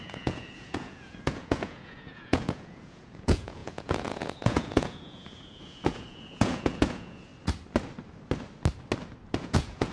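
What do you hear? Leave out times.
Fireworks display: a rapid, irregular barrage of bangs from bursting shells.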